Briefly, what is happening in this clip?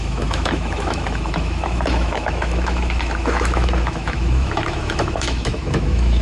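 A car rolling slowly over soda bottles and other objects: a low rumble of engine and tyres with crackling and crunching, and several sharp loud pops as things burst under the wheels. The sound changes abruptly several times.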